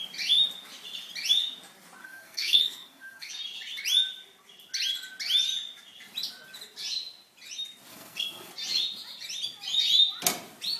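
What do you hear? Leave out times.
A flock of small aviary finches chirping, many short overlapping calls in a busy continuous chatter.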